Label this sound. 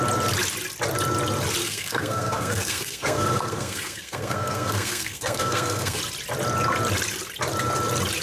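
washing machine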